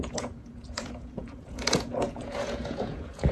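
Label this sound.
drinking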